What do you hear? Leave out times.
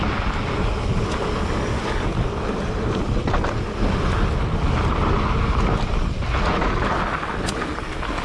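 Wind buffeting the microphone while a mountain bike rolls fast over a dirt and rock trail, tyres rumbling, with a few sharp knocks as the bike hits bumps.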